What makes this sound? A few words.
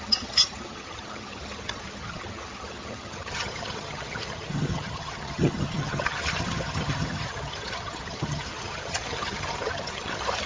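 stream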